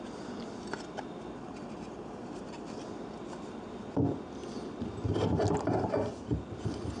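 Briggs & Stratton starter motor parts being handled by hand as the motor is taken apart. There is a single sharp knock about four seconds in, then a couple of seconds of scraping and clicking as the housing and armature are worked.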